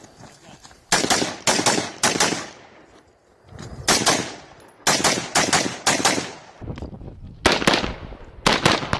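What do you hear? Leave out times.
Daniel Defense 16-inch AR-15 with a muzzle brake firing in fast strings.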